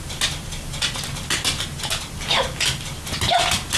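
A small dog's claws clicking and tapping on a hardwood floor as it hops on its hind legs, in an uneven run of sharp ticks. Two brief squeaks come about two and a half and three and a half seconds in.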